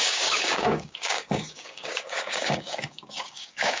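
Cardboard box and plastic packaging being handled: irregular rustling and crinkling, with a sharper knock about half a second in.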